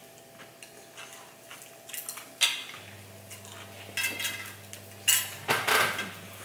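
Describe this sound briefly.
Metal fork clinking and scraping on a ceramic plate, in scattered short clicks during a meal.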